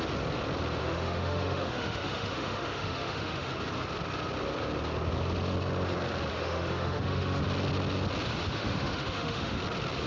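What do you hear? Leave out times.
Honda Forza 300 scooter's single-cylinder engine under way, its note rising and falling several times as the throttle is opened and eased, over a steady rush of wind and road noise on the microphone.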